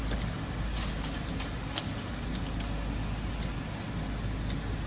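Hyundai tracked excavator's diesel engine running with a steady low drone while it handles demolition rubble, with scattered sharp knocks and clatters of debris.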